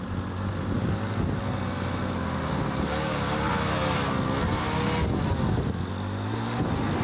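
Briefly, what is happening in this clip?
Kubota compact diesel tractor and two small single-cylinder Hero Splendor Plus motorcycle engines running hard under load together, pulling against each other.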